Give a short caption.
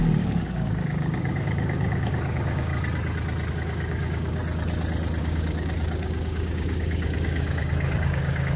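Kubota L3400 compact tractor's diesel engine running steadily, heard up close from the operator's seat.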